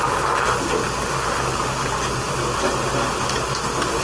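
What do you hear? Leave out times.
Steady hiss with scattered clicks and a few brief rustling swells.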